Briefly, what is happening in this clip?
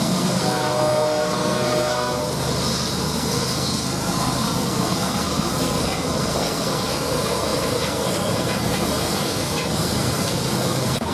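Diesel locomotives of a BNSF freight train running past, with a steady low engine drone, wheel squeal and the clatter of cars. A multi-chime air horn sounds several blasts.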